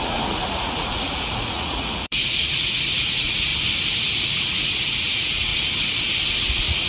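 Dense chorus of bear cicadas (kumazemi, Cryptotympana facialis) as a steady, high-pitched shrill. It drops out for an instant about two seconds in and comes back louder. A low rushing noise lies under it before the dropout.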